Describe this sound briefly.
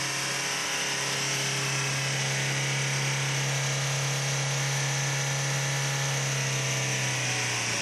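Truck diesel engine in runaway, over-revving on its own engine oil pumped into the intake past a blown turbo seal, still running with the key removed.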